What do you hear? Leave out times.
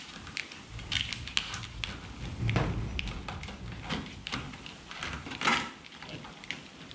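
Corrugated plastic split conduit and cable rustling and scraping as they are worked by hand through a rubber grommet in an aluminium boat console, with irregular clicks and knocks.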